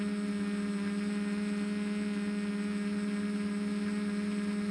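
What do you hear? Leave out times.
Four Sunnysky brushless motors of a TBS Discovery quadcopter spinning 10x5 carbon-fibre propellers in a hover, a loud, even buzzing whine heard close up from the onboard camera.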